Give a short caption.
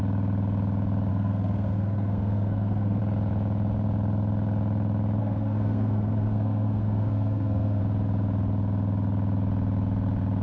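2001 Harley-Davidson Road King's Twin Cam 88 V-twin engine running at a steady, unchanging pitch.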